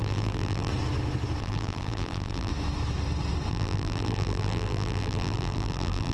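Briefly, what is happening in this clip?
Aprilia Tuono V4 1100 RR's 1077 cc V4 engine running under way, heard from the rider's seat. The engine note holds steady for stretches and shifts in pitch several times.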